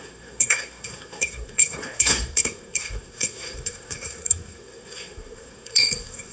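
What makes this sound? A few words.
fork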